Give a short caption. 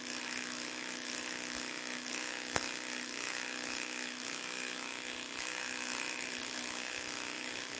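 DeWalt 3/8-inch cordless impact wrench hammering steadily as it drives a six-inch lag screw into a tree stump.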